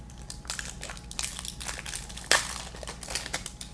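Clear plastic wrapper crinkling and crackling in irregular snaps as hands tear it off a small plastic blind-pack toy can and open it, with the loudest crackle about two and a half seconds in.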